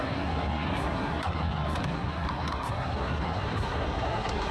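Nissan Patrol Y61's 2.8 turbodiesel running, a steady low rumble under an even wash of noise, with scattered light clicks and rattles.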